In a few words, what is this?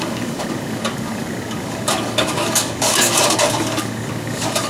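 metal pot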